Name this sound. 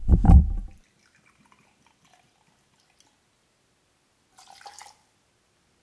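liquid pouring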